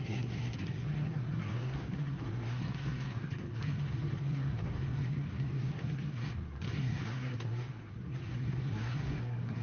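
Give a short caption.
Dodge truck's engine running and revving up and down over and over as the truck, stuck axle-deep in mud, is driven to get free.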